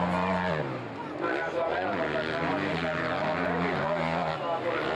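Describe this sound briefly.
Enduro motorcycle engines revving under load, the pitch climbing in steps and holding.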